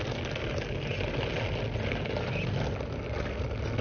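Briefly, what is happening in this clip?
Small battery-powered DC motor of a cardboard toy truck running steadily while its plastic wheels roll over rough concrete, with a continuous whirr and many small clicks and rattles from the wheels and grit.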